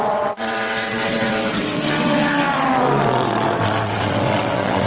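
Historic racing saloon cars passing at speed, led by a Ford Galaxie. Several engines are heard together, and the leading car's engine note drops in pitch between about two and three and a half seconds in as it goes by.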